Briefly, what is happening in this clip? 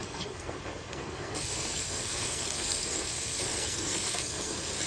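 Steak frying in oil in a skillet over a wood fire.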